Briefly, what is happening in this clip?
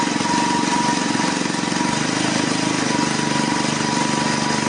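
Coleman CT100U mini bike's single-cylinder four-stroke engine running steadily, unloaded with its drive chain off. It breathes naturally aspirated through a home-built plumbing-fitting intake, with its chain-driven supercharger bypassed so no boost is built.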